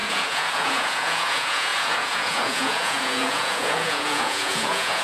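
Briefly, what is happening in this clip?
Hose-fed pet grooming blower dryer blowing air through its nozzle onto a small dog's wet coat: a steady, loud rush of air.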